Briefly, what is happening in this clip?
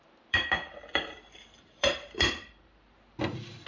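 Glass kitchenware clinking and knocking together.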